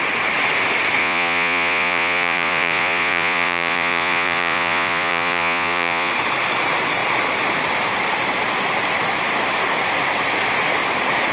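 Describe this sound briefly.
Small woodland stream running steadily down a little cascade: an even rushing of water. A few short clicks sound over it.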